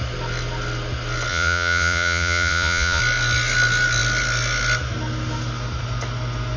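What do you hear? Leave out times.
Electric piston ring end-gap grinder running steadily.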